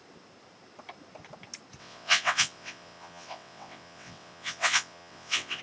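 Computer keyboard typing: scattered groups of a few keystrokes with pauses between them, coming faster near the end.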